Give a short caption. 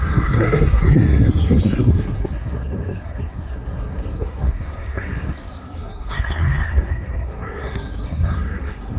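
Harsh calls of large birds, repeated in short runs of several notes, several times over. Higher chirping of small birds and a low rumble run underneath.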